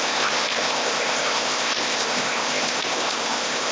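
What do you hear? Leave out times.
Shallow rocky stream running steadily, with small splashes and clicks scattered through as hands search the water among the stones.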